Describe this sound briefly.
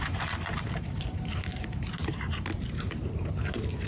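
A dog crunching and chewing dry kibble from a plastic bowl, with irregular crunches and clicks of the pellets.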